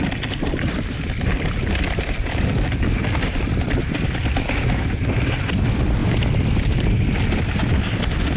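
Wind rushing over the microphone of a mountain bike's camera on a rough descent, with frequent short rattles and knocks from the tyres and bike over stones.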